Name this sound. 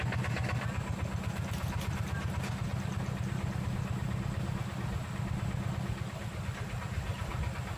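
engine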